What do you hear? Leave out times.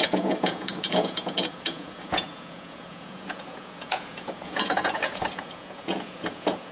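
Metal clicking and clinking as a V-band clamp and a wastegate are handled and seated on the flange of a stainless steel turbo pipe. The clicks come in uneven clusters.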